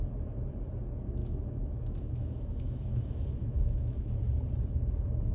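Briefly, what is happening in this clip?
Car driving along a road: a steady low rumble of tyres and engine.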